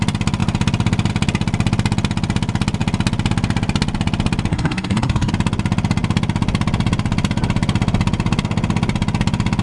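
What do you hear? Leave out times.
A small boat's engine running steadily at constant speed, with no change in pitch or level.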